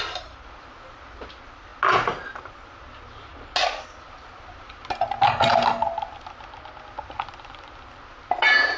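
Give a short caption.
Aluminium pot and stainless-steel bowl clinking and clanking in scattered single knocks as they are handled.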